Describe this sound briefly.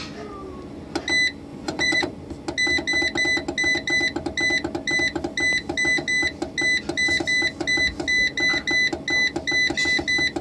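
Effekta AX M2 hybrid inverter's control panel beeping with each button press: a few single short high beeps.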